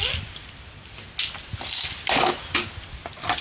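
Loose propolis granules scraped up with a card off a tablecloth and tipped into a plastic tub: a few faint, short scrapes and patters, spaced irregularly.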